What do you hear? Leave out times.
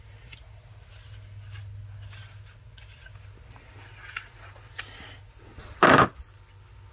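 Cardboard memory-game cards being set down and slid on a carpet: faint scattered clicks and taps.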